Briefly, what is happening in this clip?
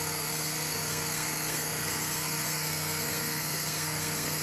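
Milling machine spindle running a five-flute solid carbide end mill at 1700 RPM through a notch cut in a metal part, with a steady hiss of coolant spray over a low, steady hum.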